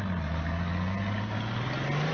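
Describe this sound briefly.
Nissan GU Patrol's RD28 turbo-diesel straight-six, under load in a mud hole, revving up repeatedly.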